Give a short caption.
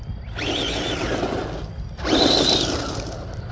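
Battery-powered RC car running hard on loose gravel: a high electric-motor whine over the hiss and crunch of its tyres spraying gravel and dust.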